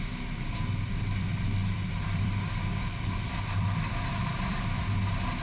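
Combine harvester running while it unloads shelled corn through its auger into a grain cart: a steady low engine drone.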